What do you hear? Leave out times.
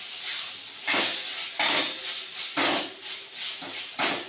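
Chicken pieces stir-fried in a kadai.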